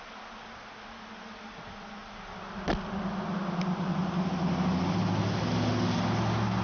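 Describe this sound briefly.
A car driving past on the road, its engine hum and tyre noise building, peaking and fading away.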